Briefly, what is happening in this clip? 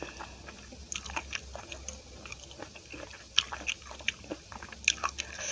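Close-miked chewing and wet mouth smacks of a person eating rice with kadhi by hand, with many short, irregular clicks, and fingers squishing and mixing the food on a steel plate.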